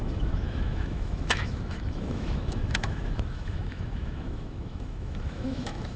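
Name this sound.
wind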